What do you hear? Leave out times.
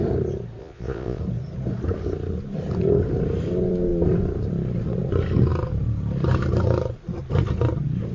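African lions growling over a zebra kill as the pride feeds, repeated low growls rising and falling in pitch, mixed with the tearing and chewing of the carcass.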